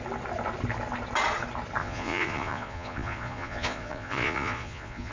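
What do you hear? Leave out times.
Knife blade tapping and scraping on a stainless steel plate while chopping boiled egg whites.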